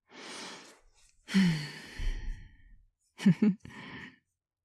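A woman's voice without words: a breath in, then a long sigh that falls in pitch, followed by two short hummed notes and a soft breath out.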